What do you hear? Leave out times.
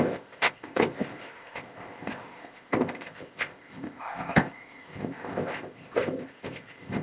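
Dog chewing on a white chew bone: irregular clicks and knocks from teeth on the bone, some in quick clusters.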